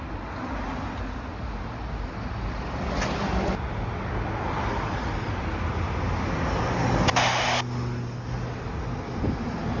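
Road and traffic noise heard from inside a moving car: a steady rumble of tyres and engine. Two short bursts of hiss come about three and seven seconds in.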